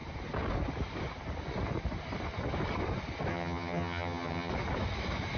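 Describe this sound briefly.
Empty open box wagons of a freight train rolling past close below, their wheels clattering and knocking irregularly over the rail joints over a steady rumble.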